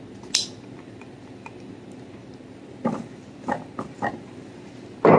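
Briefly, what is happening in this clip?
Soft taps and scrapes of a silicone spatula against a plastic mixer bowl, a few light knocks in a row.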